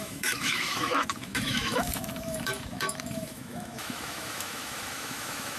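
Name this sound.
stirring pot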